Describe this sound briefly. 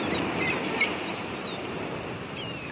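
Steady hiss of surf washing on a beach.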